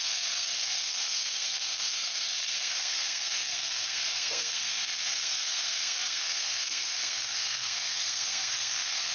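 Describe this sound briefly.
Crushed tomato going into hot mustard oil in a kadhai.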